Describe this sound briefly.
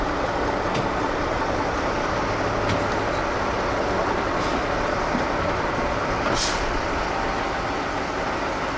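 Tatra 813 8x8 trial truck's diesel engine running at a moderate steady pace.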